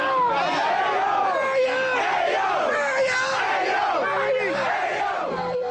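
Many voices shouting and cheering together at once as a team celebrates, starting to fade out near the end.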